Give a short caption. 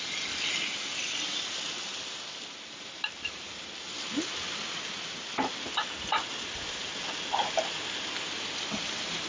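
Wagyu steak sizzling on a gas grill's hot griddle plate, with sharp clicks of metal tongs against the grill and serving plate as the steaks are lifted off.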